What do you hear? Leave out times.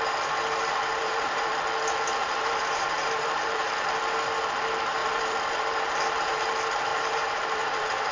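Cine film projector running: a steady mechanical whirr with a constant hum tone, unbroken throughout.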